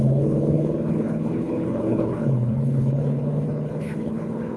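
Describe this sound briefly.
Dodge Challenger R/T's V8 through a Borla exhaust, pulling away.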